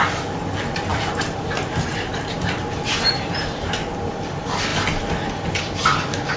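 Belgian Malinois puppy tugging and scrambling on a hardwood floor, its claws clicking and scuffing in quick irregular taps, with a few short squeaks about half a second in and twice near the end.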